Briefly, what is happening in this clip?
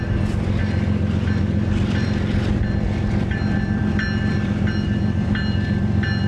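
CN freight train's lead diesel locomotive running at low speed as it approaches and passes, with a steady low engine rumble and the rolling noise of the train.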